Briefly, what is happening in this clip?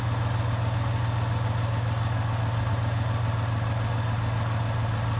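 Magnuson-supercharged 5.3-litre Chevrolet SSR V8 idling steadily.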